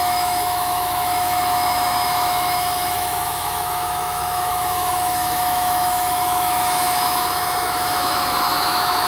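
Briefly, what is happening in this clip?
Handheld electric HVLP paint sprayer running steadily, its turbine motor giving a constant whine over a rush of air as it sprays paint.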